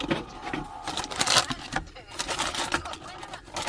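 Irregular clicks, clatter and rustling of objects being handled.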